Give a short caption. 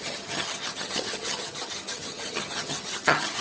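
Paper tissue wiping over the metal plate and gear housing of an embroidery machine's thread catcher assembly: faint, quick, repeated rubbing strokes.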